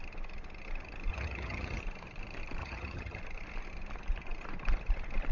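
Mountain bike rolling over a dry gravel dirt road: tyres crunching, with small stones ticking irregularly and a low rumble of wind on the microphone. A faint steady high-pitched hum runs underneath.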